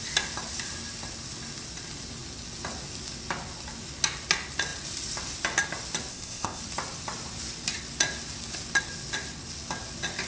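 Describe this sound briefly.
Diced beef and fried rice sizzling on a steel teppanyaki griddle, with metal spatulas clicking and scraping against the plate in frequent sharp, irregular taps.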